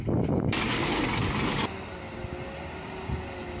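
A heavy truck overloaded with marble boulders grinding up a steep rocky track, its engine loud and rough at first. A loud hiss comes in under a second in and cuts off suddenly, leaving a fainter steady engine drone with a thin whine.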